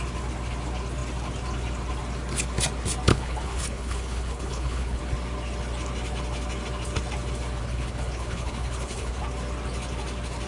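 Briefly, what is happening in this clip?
Coin scraping the coating off a scratch-off lottery ticket, faint and steady.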